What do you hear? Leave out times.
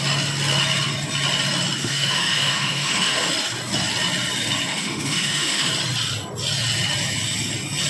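A hand-held gouge cutting into a long log spinning on a wood lathe, making a continuous scraping, rasping sound over a low steady hum.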